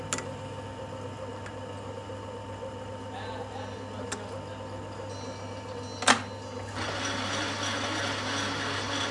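Metal lathe in a workshop: a few light metallic clicks as the tool post is tightened with a key, a sharp metal clank about six seconds in, then the lathe spindle starts and runs with a steady machine noise over a constant low hum.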